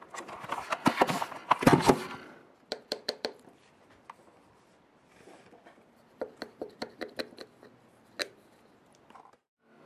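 Scratching and clicking on paper: a dense, scratchy flurry of loud clicks for about two seconds, then two runs of evenly spaced sharp clicks, about six a second, and one last click. The sound cuts out to dead silence near the end.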